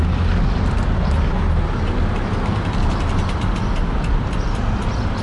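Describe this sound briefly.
Steady low rumble of street traffic and ride noise.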